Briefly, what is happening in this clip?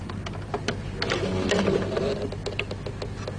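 Hand-cranked articulated figure's mechanism clattering as its jointed legs and arms are worked.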